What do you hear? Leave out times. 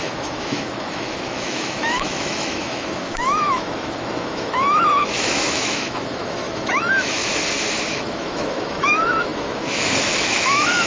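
Ragdoll kitten mewing over and over.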